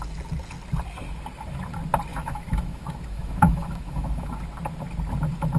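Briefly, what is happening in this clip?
Water slapping and splashing against the hull of a Hobie Adventure Island sailing kayak under way, over a low rumble, with many irregular short knocks.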